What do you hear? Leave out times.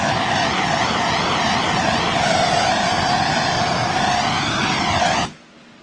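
Gas torch flame running steadily, a loud hiss with a warbling whistle over it, as it chars a wooden axe handle.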